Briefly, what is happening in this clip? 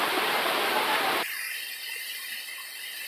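Small forest waterfall splashing over rocks into a stream.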